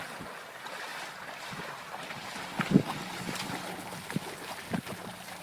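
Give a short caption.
A German Shorthaired Pointer bounding through shallow lake water, splashing unevenly with each leap, a few splashes louder than the rest, over wind on the microphone.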